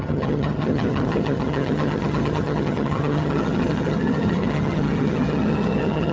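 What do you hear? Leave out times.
Alco S2 switcher's turbocharged six-cylinder 539T diesel running rough just after a cold start.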